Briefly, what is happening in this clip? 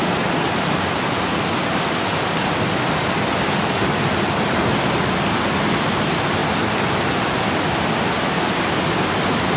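Steady splashing water: an even, rain-like hiss that goes on without a break or change.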